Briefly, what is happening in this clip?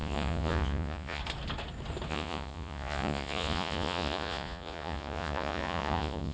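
Sheets of corrugated tin roofing crunching and scraping as they are pulled and bent off burned debris, over a steady low rumble.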